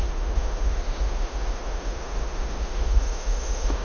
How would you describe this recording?
Arribas de Sao Joao, rio Douro. Mapa Sonoro do rio Douro. Cliffs in the Douro. Douro River Sound Map